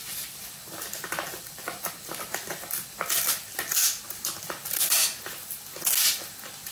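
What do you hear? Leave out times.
Italian greyhound gnawing on a dried pig ear: irregular crunches and cracks of tough chew being bitten.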